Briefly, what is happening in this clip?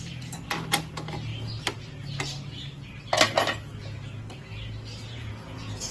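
A hand tool clinking and tapping on the metal hood latch and its steel mounting while the latch bolt is tightened: a handful of irregular sharp metallic clicks.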